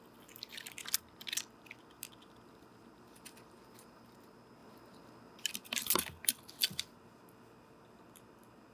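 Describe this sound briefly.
Squirrel chewing and crunching seeds right at a microphone on a bird feeder.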